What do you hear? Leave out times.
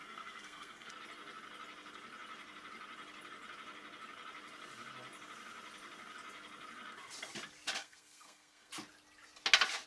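Potter's wheel running with a steady hum and hiss.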